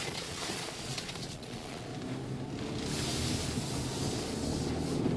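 A 2013 Hyundai Santa Fe's turbocharged 2.0-litre four-cylinder, heard from inside the cabin as the SUV drives and accelerates. The engine note rises, with a rush of road and tyre noise swelling about three seconds in.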